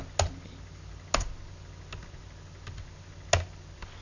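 Computer keyboard being typed on: scattered single keystrokes at an uneven, unhurried pace, over a steady low hum.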